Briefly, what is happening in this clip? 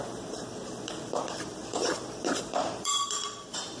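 Chopsticks stirring a thick, lumpy batter of rice flour and shredded turnip in a stainless steel pot: faint, irregular wet squelches and light clicks against the pot.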